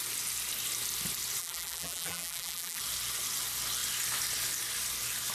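Brook trout fillets frying skin-on in butter in a cast-iron skillet on low heat: a steady sizzle with a few pops and crackles.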